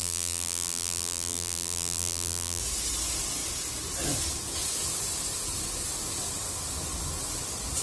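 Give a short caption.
Meat and vegetables sizzling on an electric tabletop grill, a steady hiss with a few faint clicks.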